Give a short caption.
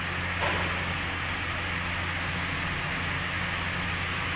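Chunks of meat sizzling steadily in a hot steel wok over a gas burner.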